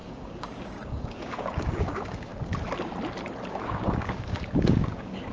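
Kayak being paddled: paddle strokes swishing and splashing in calm water, with wind gusting on the microphone. The strongest swell comes about four and a half seconds in.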